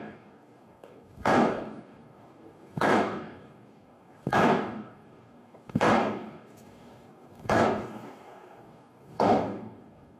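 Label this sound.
wood block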